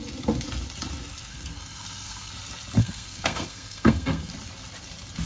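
Chicken shami kababs sizzling in shallow oil on a non-stick tawa as they are turned over with a spatula. A few sharp knocks and scrapes of the spatula against the pan come through the steady sizzle, the loudest about three and a half seconds in.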